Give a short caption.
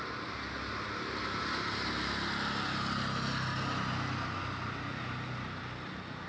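Passing road traffic on an otherwise quiet street.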